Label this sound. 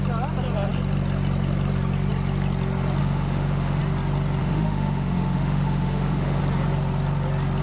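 sports car engine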